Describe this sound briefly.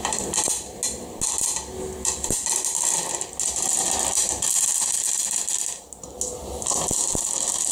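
Popcorn kernels poured from a metal sieve into a frying pan with oil. They fall in irregular bursts of rattling and pattering, with sharp clicks as single kernels hit the pan.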